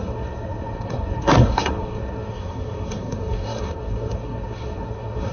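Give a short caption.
Plastic interior trim panel of a 1991 Nissan 240SX being pried off its retaining clips by hand: a few light clicks.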